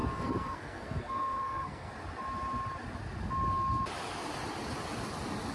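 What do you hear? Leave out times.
Reversing alarm on a launch tractor backing a boat trailer down a slipway.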